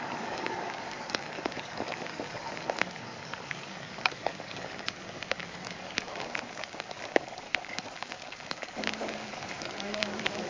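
Steady rain falling, with many sharp, scattered drop taps.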